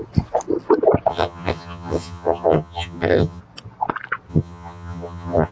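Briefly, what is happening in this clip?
Eating a whole raw green vegetable: crisp biting and chewing, a steady run of crunches and wet mouth clicks.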